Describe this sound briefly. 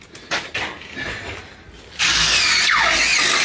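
A few knocks.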